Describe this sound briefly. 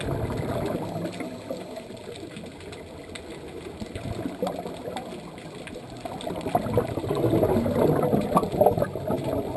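Underwater: a scuba diver's exhaled regulator bubbles rushing past in two long bursts.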